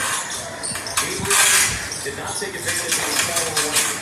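Television broadcast of a basketball game heard in a room: faint commentary over background noise, with a short loud hiss of noise about one and a half seconds in.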